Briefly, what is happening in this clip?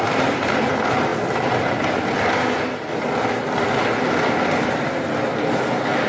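Steady, loud vehicle running noise, a dense rumble without clear tones.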